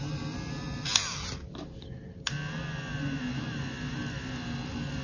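Battery-powered electric eraser whirring as its spinning tip rubs out pencil lines on paper, the whine wavering as the pressure changes. It stops briefly about one and a half seconds in and starts again with a click.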